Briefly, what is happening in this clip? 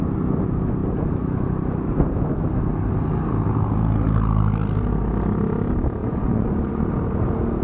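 Motorcycle engine running steadily as the bike rides along a road, heard from a camera mounted on it, with road and wind noise.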